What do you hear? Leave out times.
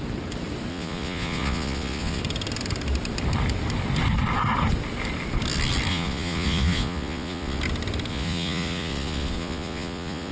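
Spinning reel cranked in short spells under the load of a hooked wels catfish, with rustling and knocks from the rod and reel being handled.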